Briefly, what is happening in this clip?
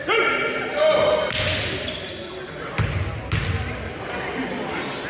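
A basketball bouncing a few times on a hardwood gym floor, with voices of players and spectators echoing in the gym.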